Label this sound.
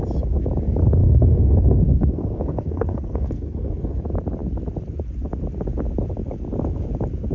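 rocket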